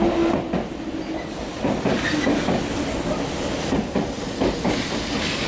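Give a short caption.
JR Central 371 series electric train passing through a station without stopping. Its wheels click over the rail joints in a run of repeated clicks under a steady running noise, which grows louder as the train comes alongside.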